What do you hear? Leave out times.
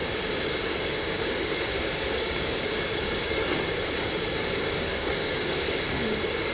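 Steady engine and road noise of a moving bus, heard from inside its cabin.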